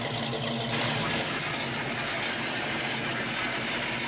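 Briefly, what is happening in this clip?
1970 Pontiac GTO's 455 V8 running at idle and low speed, a steady engine note with no hard revving.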